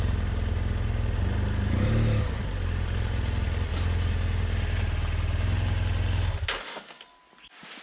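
BMW F800GS parallel-twin motorcycle engine running at low speed, with a short rise in revs about one and a half seconds in. The engine sound cuts off abruptly near the end, leaving quiet with a few light clicks.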